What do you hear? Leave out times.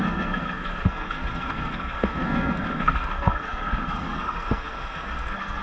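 Underwater sound picked up through a diver's camera housing: a steady faint hum with low gurgling rumbles of scuba exhaust bubbles.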